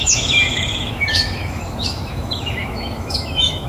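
Wild songbirds chirping, many short calls and brief trills overlapping one another, over low steady background noise.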